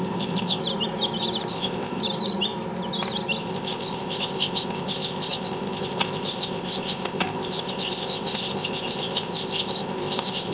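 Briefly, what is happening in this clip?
A brood of six-day-old chicks peeping continuously, many quick high peeps overlapping without pause. A steady low hum runs underneath, and a few sharp clicks stand out.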